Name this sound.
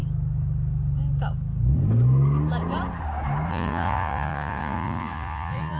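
car engine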